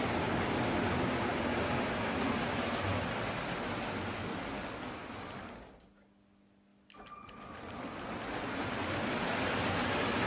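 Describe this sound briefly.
Motorised Lego passenger train running on plastic Lego track close by: a steady rushing rattle of wheels and motors.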